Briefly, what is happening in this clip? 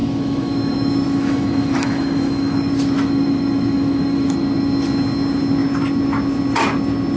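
Stationary ICE3 high-speed train.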